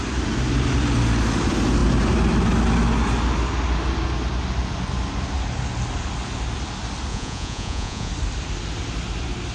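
New Flyer XD40 diesel bus pulling away and passing close by. Its engine grows loudest about one and a half to two and a half seconds in, then fades as it drives off, with tyre hiss on the wet road.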